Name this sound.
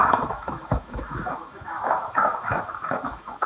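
dog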